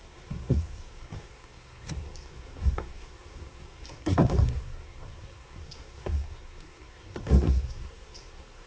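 Irregular hollow knocks and thumps against a kayak hull while a hooked white bass is fought on rod and reel, about eight in all, the loudest about halfway through and near the end.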